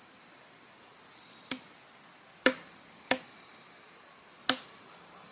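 Meat cleaver chopping through raw chicken onto a wooden cutting board: five sharp chops at uneven intervals. A steady high chirring of insects runs underneath.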